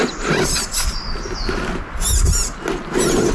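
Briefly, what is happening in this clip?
Radio-controlled rock crawler's electric motor and gearing whining in short throttle bursts, the high whine wavering up and down as it climbs over rocks, with clicks and knocks of the tyres and chassis on stone.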